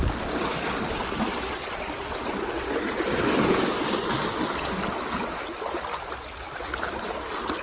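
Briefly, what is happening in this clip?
Small waves washing and splashing against the shoreline rocks: a steady rushing water noise.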